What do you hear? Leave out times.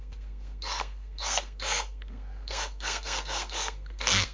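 Elprom 24 V cordless drill-driver being worked by hand.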